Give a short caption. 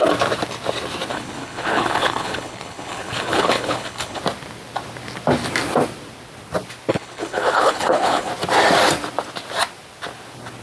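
Packaging being handled: a plastic bag crinkling and cardboard boxes rustling and scraping against each other, in irregular short bursts.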